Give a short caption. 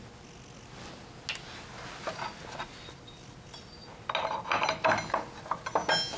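Metal clinks and knocks of a small injection mold and hand tools being handled on a workbench.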